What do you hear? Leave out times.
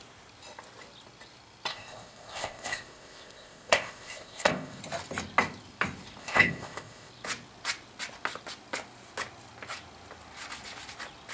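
Steel tongs scraping and clinking against a freshly cast aluminum piece and the metal flask as the casting is broken out of its sand mold, with loose molding sand crumbling and scraping. Irregular clicks and scrapes throughout.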